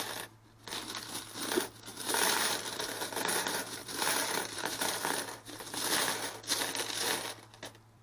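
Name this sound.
coins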